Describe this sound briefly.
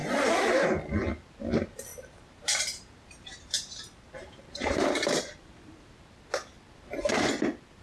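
Fishing tackle being handled and packed.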